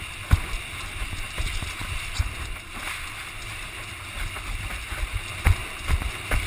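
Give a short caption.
Wind buffeting on the microphone and water rushing and hissing past a windsurf board sailing at speed.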